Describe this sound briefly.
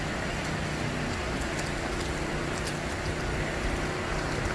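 Steady outdoor street ambience: an even wash of noise with a low, steady hum and a few faint ticks.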